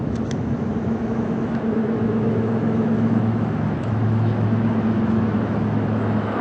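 A steady engine hum, with a deeper note coming in about one and a half seconds in and dropping away near the end.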